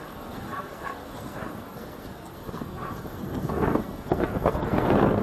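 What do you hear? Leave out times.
Footsteps on thin snow.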